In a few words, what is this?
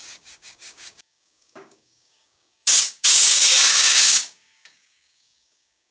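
air blow gun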